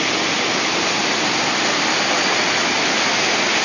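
Elephant Falls, a waterfall, rushing steadily: an even, unbroken hiss of falling water with no change in level.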